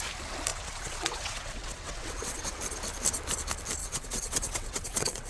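A knife scraping scales off a fish in many quick short strokes, against small waves lapping at the shoreline.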